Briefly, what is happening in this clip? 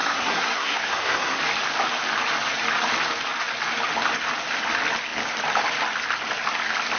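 Whole fish deep-frying in hot oil in a frying pan.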